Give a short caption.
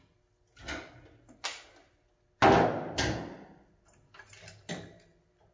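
Scattered metal clicks and knocks from a Phillips screwdriver and a headlight retaining ring as the ring's screws are backed out and the ring is lifted off a Jeep Wrangler YJ headlight.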